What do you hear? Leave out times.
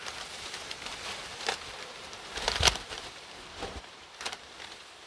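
Scissors snipping through the stems of bronze head leaf lettuce, with the crisp leaves crackling and rustling as they are gathered in the hand.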